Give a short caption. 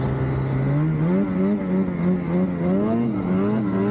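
Ski-Doo Summit Expert Turbo snowmobile's two-stroke turbo engine being ridden through deep powder. The revs rise and fall over and over as the throttle is worked, with a few longer held high revs and one stretch dropping to a low steady run.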